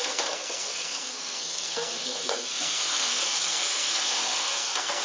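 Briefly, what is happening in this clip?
A beef burger patty sizzles in a hot nonstick grill pan, with a few light taps and scrapes of a slotted metal spatula.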